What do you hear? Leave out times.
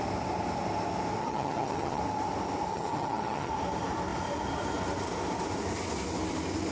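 MTR M-Train electric multiple unit heard from inside a passenger car while running: a loud, steady rumble of wheels on rail.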